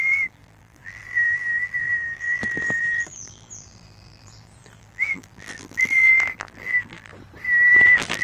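A person whistling long, steady notes at nearly the same pitch, in several phrases with short gaps, each note wavering slightly and flicking up or down at its end. A few sharp clicks of handling noise come in between, the loudest near the end.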